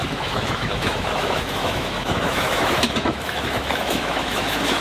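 Steady rush of water from the wake and hull of a sailboat under way.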